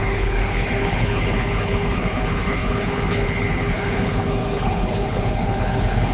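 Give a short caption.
Concrete mixer truck's diesel engine running steadily while driving, heard from inside the cab as a continuous low drone with slowly drifting pitch.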